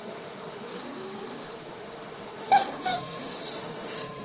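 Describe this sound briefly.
A dog whining.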